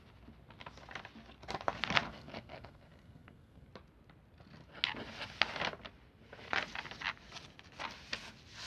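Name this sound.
paper sheet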